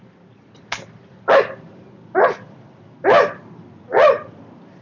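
Five short dog-like barks, spaced a little under a second apart, the first one very brief and sharp.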